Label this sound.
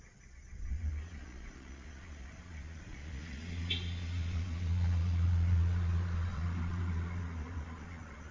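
vehicle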